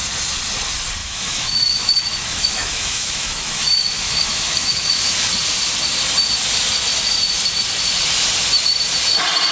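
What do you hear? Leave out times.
GWR Saint-class 4-6-0 steam locomotive No. 2999 'Lady of Legend' hauling a train of coaches slowly past, with a steady rumble of wheels and running gear.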